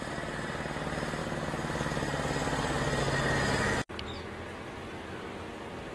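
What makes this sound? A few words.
vehicle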